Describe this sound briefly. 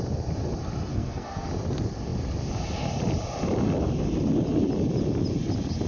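Boeing 737-800's CFM56-7B jet engines at low taxi thrust as the airliner rolls along the apron: a steady rumble with hiss, with wind buffeting the microphone.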